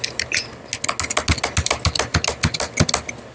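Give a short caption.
Typing on a computer keyboard: a fast run of short keystrokes, numbers entered one after another with Enter presses.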